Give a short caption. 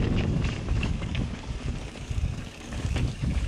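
Wind buffeting the microphone over the rumble of mountain bike tyres on a dirt trail, with scattered clicks and rattles from the bike riding downhill.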